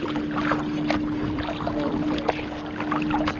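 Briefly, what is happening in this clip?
Kayak paddles dipping and water splashing and lapping along the hull of a moving kayak, with a steady low hum underneath.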